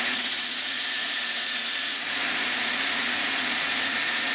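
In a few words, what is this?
belt grinder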